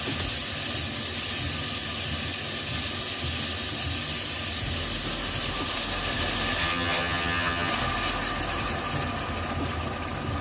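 Pork ribs with garlic and ginger sizzling and hissing in an aluminium saucepan on the stove, over a steady low hum, with light crackling near the end.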